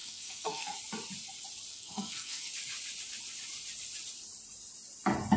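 Shrimp and chopped garlic frying gently in butter over low heat with a steady sizzle, while a wooden spatula knocks and scrapes in the pan a few times. About five seconds in, a louder clatter as the shaken pan is set back down on the gas grate.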